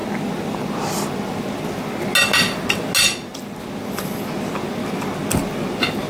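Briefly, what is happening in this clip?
Metal fork clinking against a plate while pancakes are being eaten.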